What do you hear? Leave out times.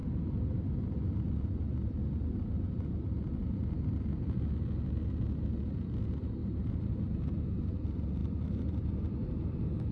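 Steady low rumble of a jet airliner's engines and rushing air, heard inside the cabin during the climb after takeoff.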